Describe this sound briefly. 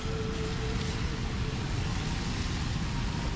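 Steady motorcycle riding noise in traffic: engine, road and wind noise, with other vehicles passing around.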